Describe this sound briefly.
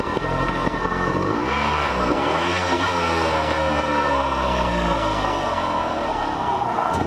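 Trials motorcycle engine under a rider working a rocky section at low speed, the throttle blipped so the revs rise and fall again and again.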